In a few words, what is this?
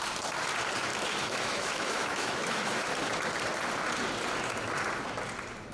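applause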